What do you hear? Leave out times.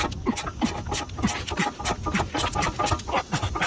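Ratcheting wrench clicking in quick, uneven runs as it turns a stubborn 21 mm upper control arm ball joint nut.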